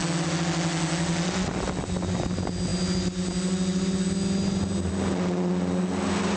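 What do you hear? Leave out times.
Electric motors and propellers of a small FPV radio-controlled aircraft, heard through its onboard camera. A steady buzzing hum shifts up and down in pitch as the throttle changes, under a thin constant high whine.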